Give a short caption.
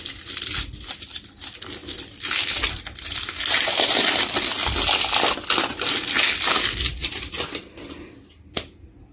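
KitKat wrapper being torn open and crinkled by hand: the paper sleeve ripped.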